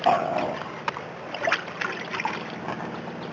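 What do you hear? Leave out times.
Dog moving about in a shallow plastic kiddie pool, splashing the water.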